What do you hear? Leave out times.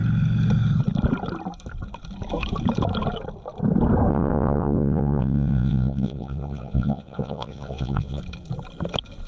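Scuba diver breathing through a regulator underwater.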